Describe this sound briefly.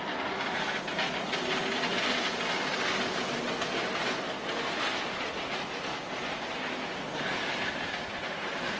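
Small hard wheels rolling over rough asphalt: a steady, clattering rumble with no letup.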